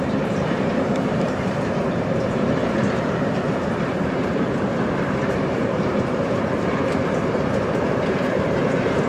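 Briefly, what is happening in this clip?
Steady mechanical drone of a large offshore vessel's engines and thrusters as the ship moves slowly past at close range.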